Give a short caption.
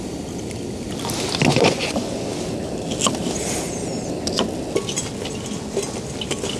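Camp cookware being handled: a few light knocks and clicks.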